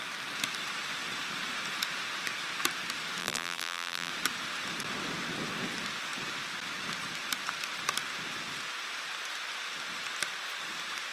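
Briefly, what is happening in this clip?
Heavy rain pouring steadily on the exposed stork-nest webcam, a constant hiss dotted with many sharp clicks of drops striking close to the microphone.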